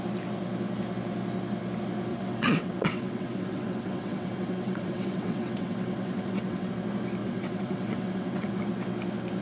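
A single short cough about two and a half seconds in, over a steady low household hum.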